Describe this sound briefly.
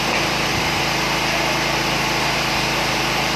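Steady low hum with an even hiss underneath: room tone, with no distinct handling sounds.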